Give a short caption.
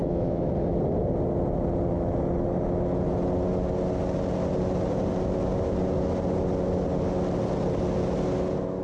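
Paramotor engine and propeller running loudly and steadily.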